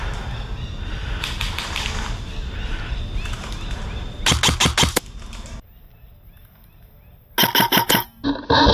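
Airsoft gun firing a rapid burst of about six shots about four seconds in, over steady outdoor background noise. After a sudden drop in the sound, a second quick burst of about six shots comes near the end.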